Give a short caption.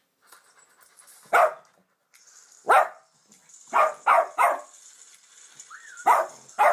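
Small white dog barking repeatedly in short, sharp barks, some single and some in quick runs of two or three, worked up by an advert on a laptop screen.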